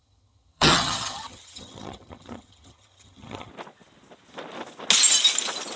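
CRT television picture tube being smashed: a sudden loud crash of breaking glass about half a second in, dying away into scattered clatter of falling pieces. A second burst of shattering glass comes near the end.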